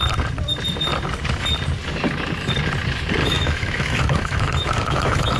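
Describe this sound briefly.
Kayak on a wheeled cart rolling over a paved path: a steady low rumble from the wheels, with frequent clicks and rattles from the plastic hull and cart.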